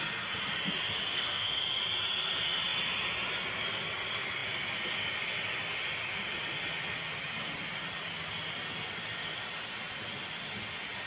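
HO-scale Union Pacific model train running on the layout's track: a steady rolling hiss with a high whine, getting slowly quieter as it moves on.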